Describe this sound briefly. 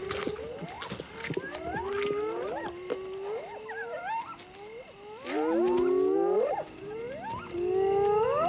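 Several spotted hyenas calling at night.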